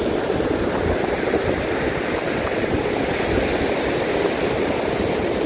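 Steady wash of ocean surf with wind buffeting the microphone in gusty low rumbles.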